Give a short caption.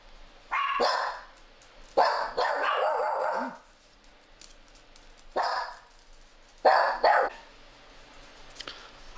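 Small dogs barking, about eight sharp barks at uneven intervals.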